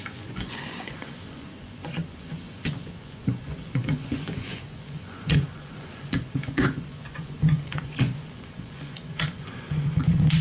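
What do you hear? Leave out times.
Small screwdriver turning a tiny screw into a plastic model-truck frame part: faint, irregular clicks and creaks of plastic.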